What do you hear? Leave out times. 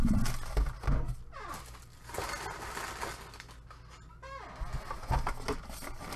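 Foil wrapper of a baseball card pack being torn open and crinkled by gloved hands, with sharp crackles and rustles from handling the cardboard box and packs.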